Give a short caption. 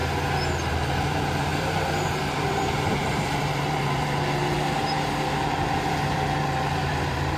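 Shantui crawler bulldozer's diesel engine running steadily under load as the blade pushes wet mud.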